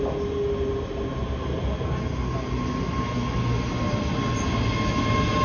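Two coupled ScotRail Class 385 electric multiple units running in along the platform. A steady electric whine sits over the rumble of the wheels, and the sound grows louder as the train comes alongside.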